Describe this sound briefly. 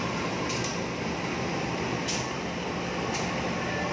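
A GE CC 201 diesel-electric locomotive runs slowly along the track while being shunted, with a steady engine rumble and hum.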